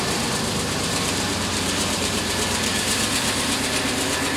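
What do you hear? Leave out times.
GE ES44AC diesel locomotives working under throttle, a steady heavy engine drone as their train passes.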